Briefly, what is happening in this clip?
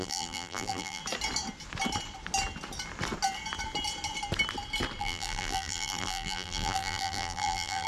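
Cowbells on grazing cattle clanking and ringing without pause, several bells sounding at different pitches.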